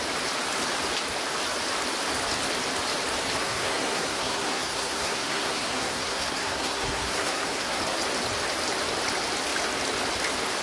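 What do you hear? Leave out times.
Heavy rain pouring down steadily, an even unbroken hiss.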